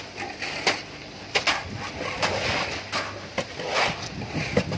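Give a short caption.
Shovels scraping up wet concrete and dumping it into a steel panel mould, with irregular sharp knocks of shovel blades against the mould's edge, over a low steady hum.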